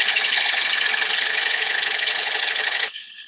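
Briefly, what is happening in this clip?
A wood lathe spinning a segmented walnut-and-resin bowl while a round cutter scrapes its inside, a loud continuous rasping cut with a rapid even pulse.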